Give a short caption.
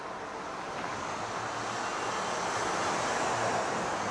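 Road traffic: cars driving past one after another, each swelling and fading as it passes, over a steady low hum.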